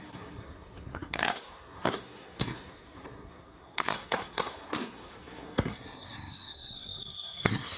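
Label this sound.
fireworks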